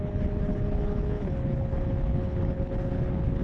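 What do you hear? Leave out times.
2022 Yamaha XSR900's three-cylinder engine running loud through a Kelpi Custom Moto shorty exhaust while riding.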